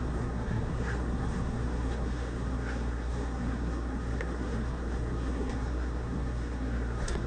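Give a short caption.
Motorhome engine and road noise heard from inside the cab while driving slowly.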